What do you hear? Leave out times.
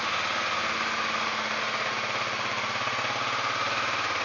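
2019 Kawasaki KLX250's single-cylinder four-stroke engine starting.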